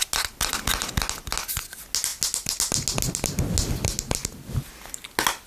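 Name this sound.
fingernail tapping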